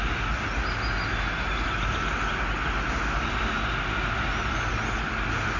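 2TE10UK twin-section diesel locomotive approaching at the head of a loaded freight train: a steady low diesel rumble with a constant hiss.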